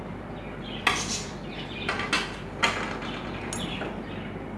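A few short, faint clinks and clatters of a metal slotted spoon against the frying pan, over a faint steady hiss of hot oil.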